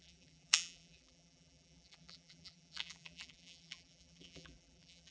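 Handling clicks as a Sig P320's fire control unit is worked out of its grip module: one sharp metallic click about half a second in, then a string of lighter clicks and rattles, and a dull knock near the end.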